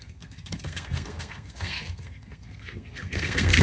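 Mini piglets scampering, their small hooves clicking and pattering on a hard wood floor, much louder in the last second as they run about.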